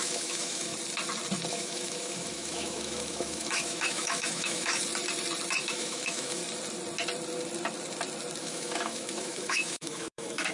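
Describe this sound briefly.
Cumin, nigella, fenugreek and fennel seeds sizzling in hot oil in a kadai, stirred with a metal spoon that clicks against the pan.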